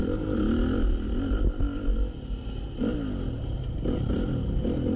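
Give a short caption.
Honda CRF450 motocross bike's single-cylinder four-stroke engine, revving up and falling back again and again as it is ridden hard, with a heavy low rumble throughout.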